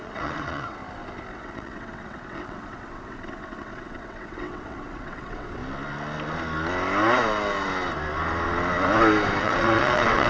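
Yamaha 125 cc trail motorcycle engine running at low revs, then revved up and back twice, about seven and nine seconds in, as the bike pulls away, growing louder near the end.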